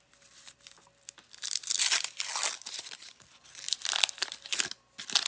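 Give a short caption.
Wrapper of a 1991 Fleer basketball card pack being torn open and crinkled by hand.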